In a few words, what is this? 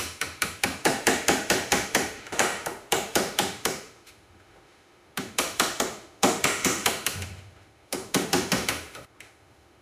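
angle grinder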